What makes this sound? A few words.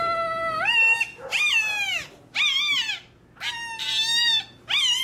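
puppy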